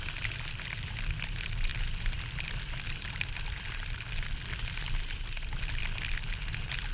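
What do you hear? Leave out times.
Skis hissing and scraping over packed snow during a downhill run, with a low rumble of wind on the skier's camera microphone.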